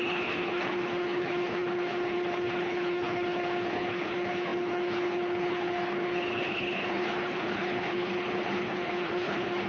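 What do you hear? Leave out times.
Paperboard gantry stacker and conveyor line running with a steady machine hum.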